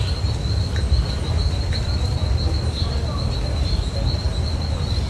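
An insect trilling steadily at one high pitch over a low, even background rumble.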